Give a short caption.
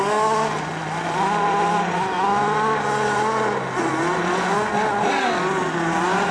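Small two-stroke engine of a radio-controlled monster truck running at speed, its pitch rising and falling over and over as the throttle is worked.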